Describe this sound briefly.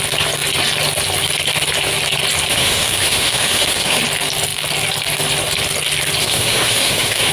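Peeled shrimp frying in hot oil in a wok, sizzling steadily with fine crackles, while a spatula stirs and now and then knocks and scrapes against the pan.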